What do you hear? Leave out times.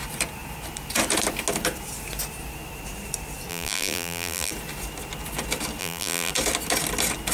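Small scattered clicks and taps of a Wi-Fi antenna being screwed by hand onto a PCIe card's threaded antenna connector on the back of a desktop PC.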